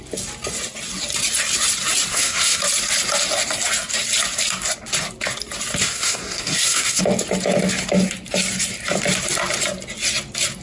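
A silicone spatula stirring and scraping a thick spice-paste marinade around a mixing bowl, in quick irregular strokes that are loudest about seven seconds in.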